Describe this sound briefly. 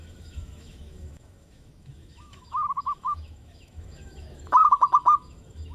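Zebra dove (perkutut) singing.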